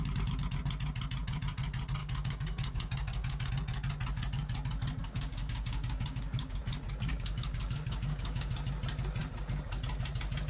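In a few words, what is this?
motorcycle engine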